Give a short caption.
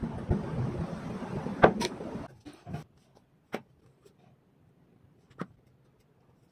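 Sounds of an iced coffee being made.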